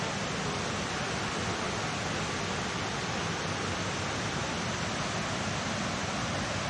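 Steady rush of water cascading over the limestone tiers of Kuang Si Falls into the pools. The sound cuts out completely for a moment near the end.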